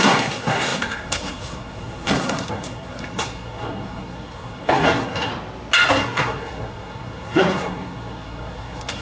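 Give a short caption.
Car body's front end being handled and fitted against the body.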